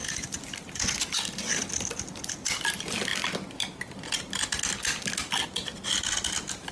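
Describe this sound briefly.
A knife blade shaving and scraping flakes off a bar of hard, dry soap, which crunches and crackles in quick strokes.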